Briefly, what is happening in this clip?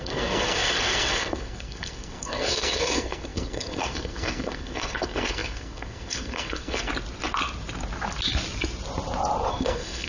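Close-miked chewing of noodle soup.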